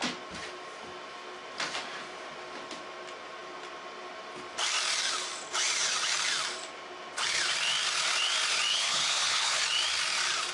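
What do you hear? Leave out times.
A few light knocks.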